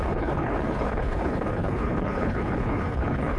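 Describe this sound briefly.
Yamaha 40 hp outboard motor running flat out on a speedboat at speed, with water and wind rushing past the hull.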